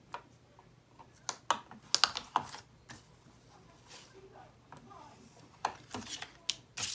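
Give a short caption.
Paper pockets being folded and creased on a scoring board with a bone folder: scattered rustles, taps and scrapes of the card and the tool.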